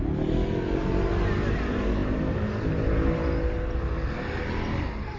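A motor vehicle's engine running close by with a steady hum, growing louder about half a second in and fading near the end, over low street rumble.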